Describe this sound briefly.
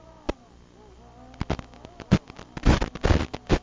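Small FPV quadcopter's brushless motors (DYS BE1806 2300kv on Gemfan 5045 props) whining, the pitch swelling and easing with throttle.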